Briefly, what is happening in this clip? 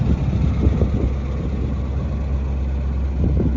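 Ford flathead V8 idling steadily.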